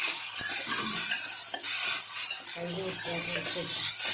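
Chopped bitter gourd and onion being stirred with a spatula in a pan of hot coconut oil: steady sizzling, with the spatula scraping and clicking against the pan.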